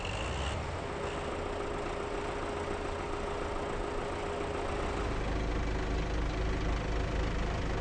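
Belarus MTZ-82 tractors' four-cylinder diesel engines idling steadily, with a deeper, heavier engine sound from about four and a half seconds in.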